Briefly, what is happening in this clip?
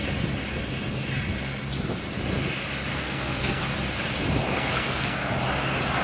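A steady low engine drone.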